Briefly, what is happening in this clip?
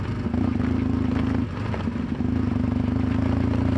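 Large trail motorcycle engine running under load on a rough dirt track.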